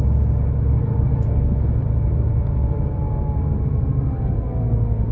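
Scania K320IB bus heard from inside the cabin while moving: a steady, loud low engine and drivetrain hum, with a faint whine that slides down in pitch near the end.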